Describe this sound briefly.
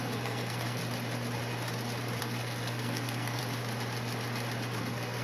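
Lionel O-gauge model trains running past on the layout track: a steady mechanical running sound of motors and wheels over a constant low hum.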